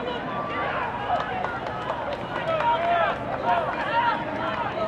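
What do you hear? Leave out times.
Track-side spectators shouting and cheering runners on. Many raised voices overlap in short, high-pitched yells.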